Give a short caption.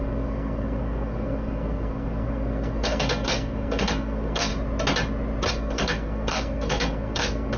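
Corsa marine exhaust diverter valves being cycled on the bench by their solenoids.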